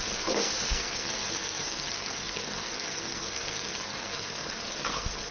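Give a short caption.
Chicken in curry paste frying in hot oil in a nonstick pan.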